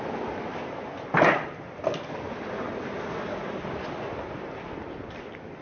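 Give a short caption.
Small waves washing onto a sandy beach in a steady hiss of surf, with wind on the microphone.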